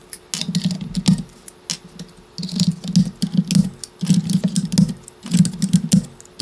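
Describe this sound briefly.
Keycaps being pried off an IBM Model F XT buckling-spring keyboard one after another.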